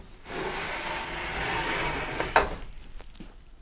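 Spring-loaded edge banding trimmer drawn along a plywood shelf edge, its cutting heads shaving off the overhanging iron-on edge banding: a steady scraping rasp for about two seconds, ending in a sharp click as it comes off the end.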